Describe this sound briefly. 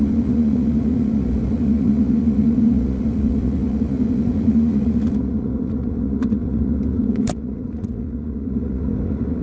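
A running truck heard from inside the cab: a steady low rumble with a constant hum.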